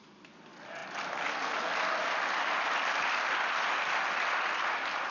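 Audience applauding: the clapping swells up about half a second in, holds steady, then dies away near the end.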